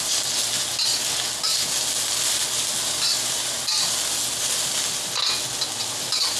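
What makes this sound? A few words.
stir fry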